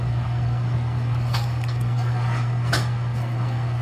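A baby eating plain cooked rice by hand, with two faint mouth smacks about one and a half and three seconds in, over a steady low hum.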